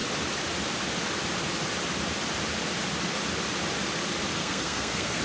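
Rushing water of a small mountain stream, a steady, even rush.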